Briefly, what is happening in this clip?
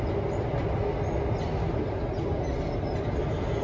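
Interior running noise of a North East Line metro train travelling through its tunnel, heard from inside the carriage.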